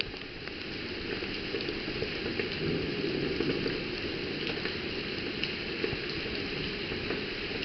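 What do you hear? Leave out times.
Heavy thunderstorm rain.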